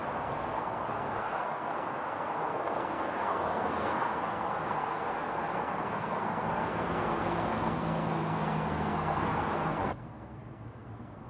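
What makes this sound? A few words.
traffic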